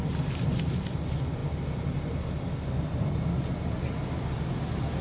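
Bus engine running, heard from inside the passenger cabin as a steady low rumble. A short, high, falling squeak sounds twice above it.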